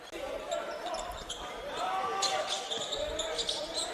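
Indoor basketball court ambience: indistinct voices of players and spectators echoing in the hall, with a basketball bouncing on the hardwood floor.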